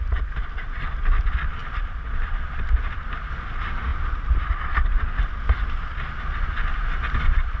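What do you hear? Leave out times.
Wind buffeting a helmet-mounted GoPro's microphone on a fast mountain-bike descent, over the rumble of tyres on a dirt trail and frequent knocks and rattles as the bike hits bumps.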